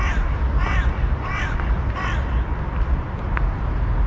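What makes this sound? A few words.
crow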